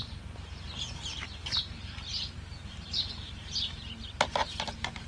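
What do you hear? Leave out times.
Small birds chirping.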